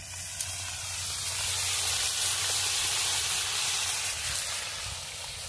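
Fish frying in hot oil on a plough-disc pan: a loud, steady sizzle that swells about half a second in and eases slightly near the end.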